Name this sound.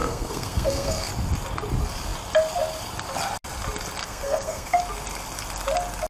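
frying meat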